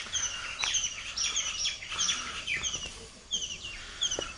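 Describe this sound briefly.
Small birds chirping.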